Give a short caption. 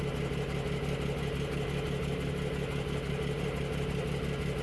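Grain truck's straight-six diesel engine running loudly at a steady speed, heard from right beside its exhaust.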